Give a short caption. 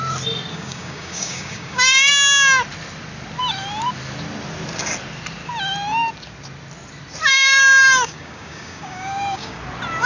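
Calico cat meowing over and over to beg for food.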